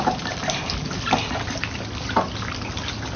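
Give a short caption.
Wet dripping and light splashing in rainwater, heard as clusters of quick small taps.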